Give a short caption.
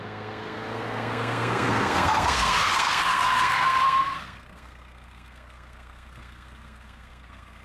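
Volkswagen Golf II 1.6 diesel coming closer with its engine running, growing louder.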